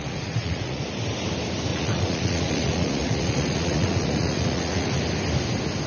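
Surf washing onto a sandy beach, a steady noise, mixed with wind buffeting the phone's microphone as a fluttering low rumble.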